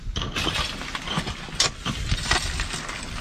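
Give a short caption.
A pickaxe striking and scraping stony soil: a few scattered knocks.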